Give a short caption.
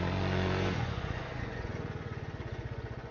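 A Chinese 139QMB 50 cc four-stroke single-cylinder scooter engine running just after starting.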